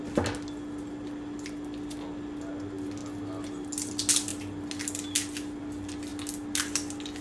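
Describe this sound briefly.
A knife and a Worcestershire sauce bottle being handled.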